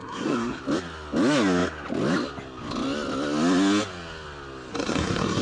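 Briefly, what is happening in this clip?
Two-stroke engine of a 2003 Kawasaki KX125 motocross bike revving up and dropping back over and over as it is ridden, its pitch climbing and falling with each burst of throttle.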